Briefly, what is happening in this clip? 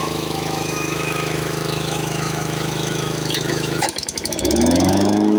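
Weibang WB537SCV petrol lawn mower engine running steadily, freshly cold-started.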